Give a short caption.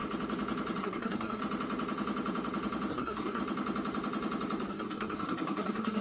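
Ricoma MT-2002-8S eight-needle embroidery machine stitching at speed, its needle bar making a rapid, even clatter.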